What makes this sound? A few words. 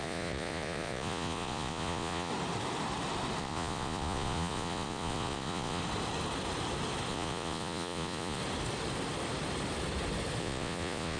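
river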